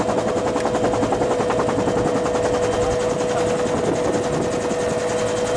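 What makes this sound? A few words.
minigun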